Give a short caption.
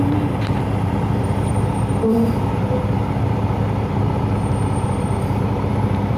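Heavy truck's diesel engine running steadily as it backs a hydraulic boat trailer down a slipway.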